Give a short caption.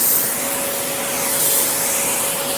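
Gravity-feed automotive paint spray gun hissing as it lays down base coat.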